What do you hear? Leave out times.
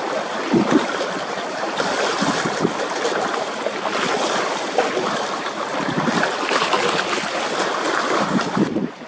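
Wind buffeting the microphone over the steady wash of the sea, with irregular low thumps from gusts.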